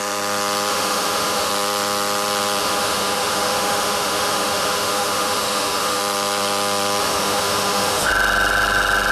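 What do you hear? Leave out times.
Peake Engines Nano, a tiny brass steam engine running on compressed air at about 2.5 bar, turning fast and steadily with a buzzing note and a hiss of air.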